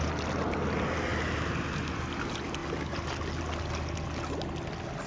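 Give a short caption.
Small waves washing against the shore and wind gusting on the microphone, over a steady low engine hum that fades out in the later part.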